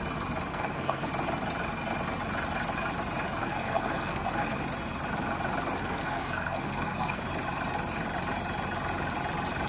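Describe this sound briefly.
Crawler-mounted well-drilling rig running steadily while it drills a deep water well, its engine noise mixed with the clatter of the drilling and dust-laden air blowing out of the borehole.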